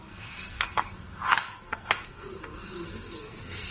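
A ceramic serving plate handled on a tabletop: four light knocks and clinks in the first two seconds, the third the loudest, then a soft scraping as the plate is slid across the table.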